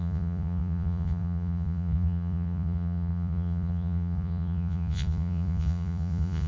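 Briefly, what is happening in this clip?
An engine running steadily with an even, low hum, with a few sharp clicks on top.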